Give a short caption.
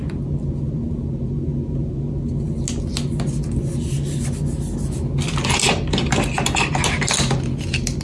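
Scissors snipping and paper stickers rustling as they are cut and handled, with scattered light clicks.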